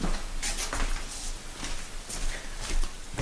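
A scattering of light knocks, thumps and rustles from someone moving about close to the microphone and picking up a small dog.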